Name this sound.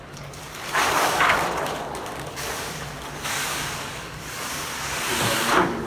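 sprayer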